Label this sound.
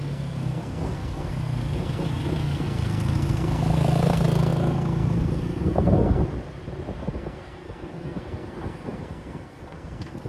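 car engine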